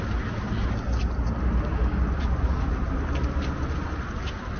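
Outdoor ambience while walking along a paved path: a steady low rumble with a few faint footstep-like clicks.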